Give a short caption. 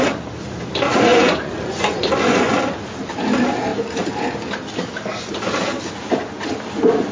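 Threading die being worked by hand on freshly cut brass thread.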